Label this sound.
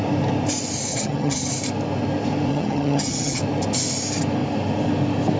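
paint sprayer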